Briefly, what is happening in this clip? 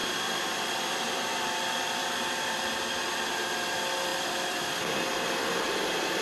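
Robot vacuum running under an EVA-foam cover: a steady whir with several thin whining motor tones.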